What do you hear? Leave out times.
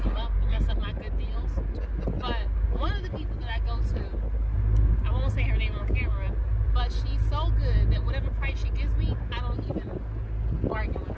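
Steady low rumble of a car's engine and road noise, heard from inside the cabin while it drives, with people talking over it.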